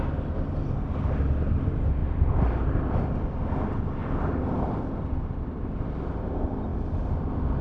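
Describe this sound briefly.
Road traffic noise from cars passing on a busy road, a continuous rumble with repeated swells, with wind on the microphone.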